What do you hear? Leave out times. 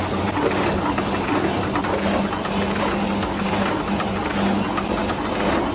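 A machine running steadily, with a constant low hum under a dense mechanical rattle.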